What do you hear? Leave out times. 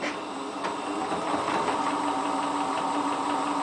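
Hotpoint Ultima WT960 washing machine on a fast spin, the drum and motor running with a steady whine.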